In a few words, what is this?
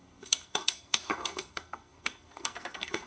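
throttle body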